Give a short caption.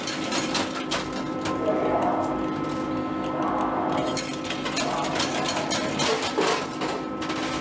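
Coin pusher arcade machine being fed coins: a run of metallic clinks and clicks as coins drop onto the moving pusher shelf and the coin field, over a steady machine hum.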